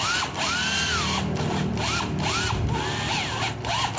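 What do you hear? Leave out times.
Hitachi WH12DM2 12V cordless impact driver running free in short bursts. Its motor whine rises and falls again and again as the trigger is squeezed and let go, cutting in and out rather than running smoothly. The seller puts this down to dirty battery contacts and a dirty trigger giving poor electrical contact.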